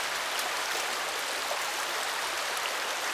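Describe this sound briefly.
Steady rush of a shallow river riffle, water running over the stream bed.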